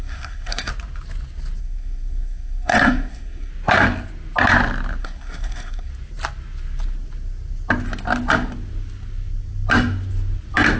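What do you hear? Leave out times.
Hard sandwich cookies being handled and set down one at a time on a plate.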